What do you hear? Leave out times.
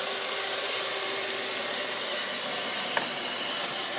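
Roomba robot vacuum running: a steady whirring hiss of its vacuum motor and brushes.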